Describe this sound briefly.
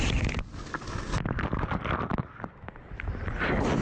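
Fast whitewater pouring over rock and splashing onto a body-worn action camera: a loud rushing noise full of sharp crackles as water strikes the camera housing, swelling and falling in strength.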